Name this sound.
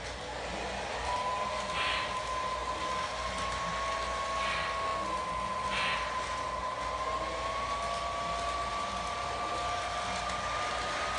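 model train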